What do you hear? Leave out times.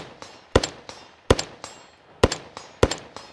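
Unsuppressed AR-15-pattern rifle in 7.62x39 fitted with a two-port muzzle brake, fired semi-automatically.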